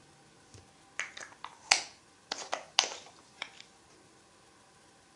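About ten sharp plastic clicks and taps over three seconds from a small plastic cosmetics jar being handled, the loudest two about a second apart.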